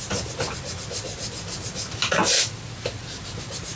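White eraser rubbing back and forth over mixed-media journal paper, erasing pencil guidelines: faint, even strokes about four or five a second, with one louder stroke about two and a half seconds in.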